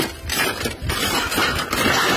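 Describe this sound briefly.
Hand rummaging through a heap of rubbish: empty paper cement sacks rustling and crumpling, and broken tiles scraping and knocking against each other, in an irregular run of noises.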